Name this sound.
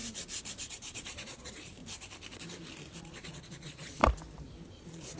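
nail file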